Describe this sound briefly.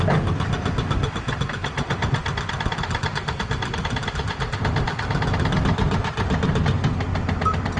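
A hydraulic rock breaker on a JCB tracked excavator hammering rapidly and continuously into a rock face, with the excavator's diesel engine running underneath.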